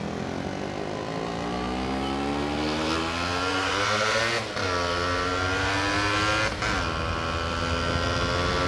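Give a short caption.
Yamaha RX135's two-stroke single-cylinder engine under way, pulling up through the gears.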